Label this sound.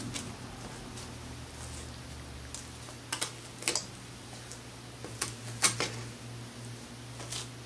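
baby eating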